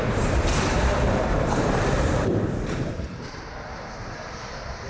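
Ice-rink ambience: a steady rushing noise, heavy in the low end, that drops in level about two and a half seconds in.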